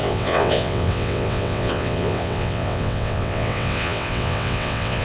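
Stir-fry sizzling quietly in a non-stick frying pan, with a few light clicks of a metal spoon against the pan in the first two seconds.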